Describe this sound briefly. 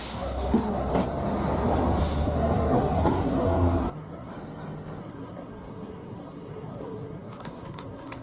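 A locomotive runs close past on the platform line, its engine rumble building as it approaches.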